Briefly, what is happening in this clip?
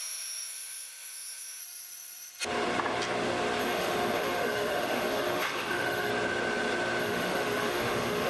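Delta bandsaw running and cutting through a thick wooden workpiece, a steady rasping saw noise over the motor hum.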